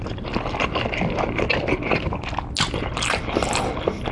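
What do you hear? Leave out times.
Biting into and chewing Korean blood sausage (sundae) close to the microphone: a steady stream of irregular wet mouth clicks, with a few louder bites along the way.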